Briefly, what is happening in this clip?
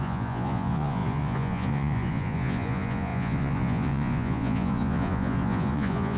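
A chestnut horse's hooves beating on dirt and grass as it canters, over a steady low rumble.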